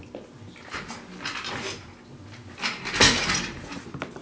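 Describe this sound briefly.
Cardboard boxes of sealed trading cards being lifted and set down on a stack. There are a few sharp knocks from the handling.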